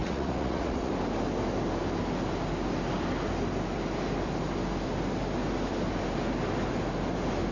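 Steady low rushing background noise, even throughout, with a faint click less than half a second in.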